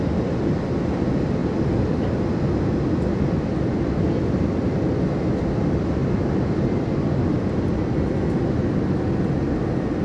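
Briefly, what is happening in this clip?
Cabin noise of a Boeing 787-9 on final approach: a loud, steady rush of engine and airflow.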